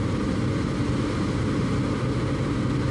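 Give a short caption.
Steady low background hum with a few faint, sharp clicks scattered through it.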